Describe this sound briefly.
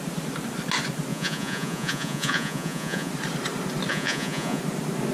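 Small clicks and light handling noises from a Bersa Thunder 9 Pro XT pistol's metal frame and grip panel being handled and fitted by hand.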